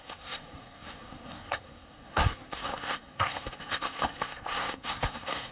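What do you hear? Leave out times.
Flat stones being laid by hand into a dry-stone floor: scattered irregular clicks and knocks of stone set down on stone, with scraping and shuffling between them.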